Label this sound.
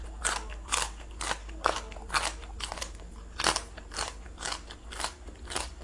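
chewing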